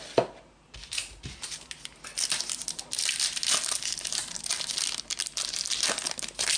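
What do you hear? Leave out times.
Foil trading-card booster-pack wrappers crinkling and tearing as packets are handled and opened.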